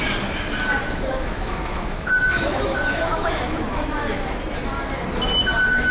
Zhongxiao Fuxing Station, Taipei City - Walking into the MRT Station
29 October 2012, 16:29